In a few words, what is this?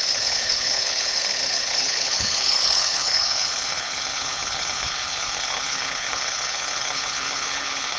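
RC car engine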